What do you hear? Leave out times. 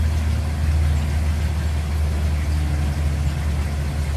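A steady low mechanical hum, like a motor running at a constant speed, with a few faint ticks over it.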